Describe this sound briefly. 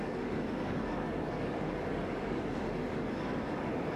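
Two diesel locomotives, a Pacific National G class and BL class, running light engine: a steady diesel engine sound with running noise on the rails.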